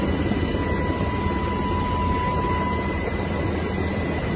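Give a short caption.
Helicopter heard from inside the cabin: a steady rumble of rotor and engine noise with a steady high whine over it.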